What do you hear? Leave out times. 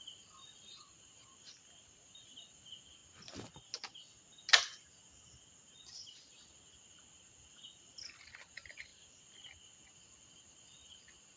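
Crickets trilling steadily at night, two high-pitched steady tones over faint scattered clicks and rustles.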